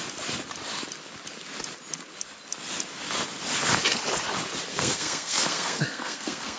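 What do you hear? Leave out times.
Wind buffeting the microphone over a fast-flowing river, with irregular rustling and clicks from the rod, reel and landing-net pole being handled while a fish is brought to the bank.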